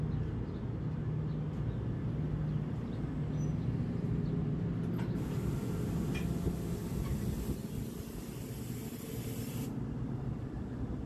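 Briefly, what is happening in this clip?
NJ Transit bilevel commuter train pulling into the platform and stopping.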